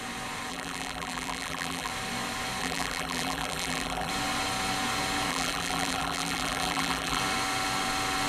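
Electric tilt-head stand mixer running steadily with a constant motor whine, whipping egg whites at a reduced speed while hot sugar syrup is poured in, a stage of making nougat; it grows slightly louder over the span.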